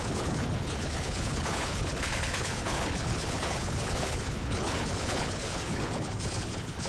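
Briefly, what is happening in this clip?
Loud, dense machine-gun fire mixed with single gunshots, a continuous battle soundtrack.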